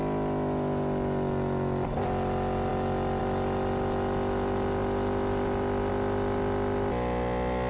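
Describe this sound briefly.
Yamaha R1's inline-four engine under way, running steadily.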